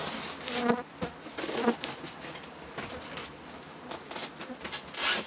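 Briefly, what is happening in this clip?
Honeybees buzzing around an open hive, with a few sharp knocks and scrapes as wooden hive frames are handled.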